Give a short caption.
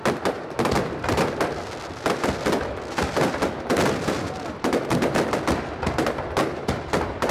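Fireworks display's closing barrage.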